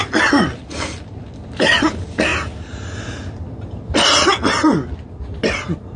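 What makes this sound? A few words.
cough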